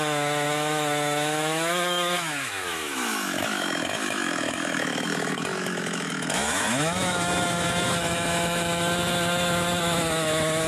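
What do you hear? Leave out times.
Husqvarna 394XP two-stroke chainsaw cutting through a large klumpit log, held at high revs under load.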